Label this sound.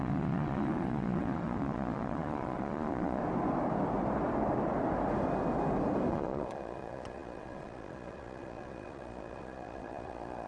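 jet engine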